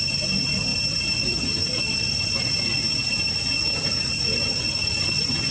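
Steady high-pitched drone of insects, held at an even pitch without a break, over a low uneven rumble.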